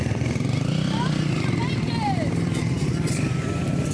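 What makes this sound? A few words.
dirt bike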